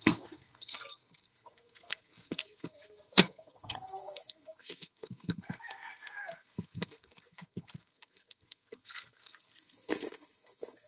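Chickens calling from a backyard coop, with one arched call from the rooster about five and a half seconds in and shorter calls just before it. Scattered sharp clicks and knocks run throughout; the loudest comes about three seconds in.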